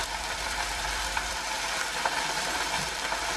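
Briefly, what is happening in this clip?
Rump steak sizzling in hot oil in a heavy-based nonstick frying pan, a steady hiss.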